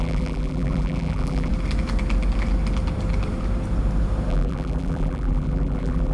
Linz, Österreich - bhf. linz-urfahr
bahnhof linz-urfahr
Linz, Austria, 6 January 2015, 17:15